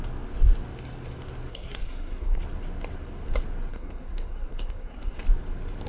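A stack of Topps Chrome baseball cards picked up and flipped through by hand: scattered light clicks and ticks as the cards slide over one another, with a duller thump just under a second in.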